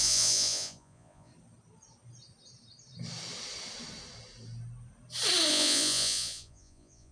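Forceful breathing through one nostril in pranayama, the other nostril held shut with a finger: two loud rushing breaths of about a second each, at the start and about five and a half seconds in, with a softer, longer breath between them.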